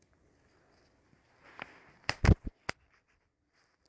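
Hand-handling noise from working a wristband off the wrist: mostly quiet, then a faint rustle and a few sharp clicks with one heavier thump between two and three seconds in.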